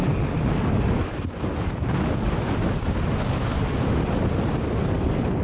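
Wind rushing over the microphone, mixed with the rumble of mountain-bike tyres rolling over a loose dirt and gravel track. The noise is loud and steady.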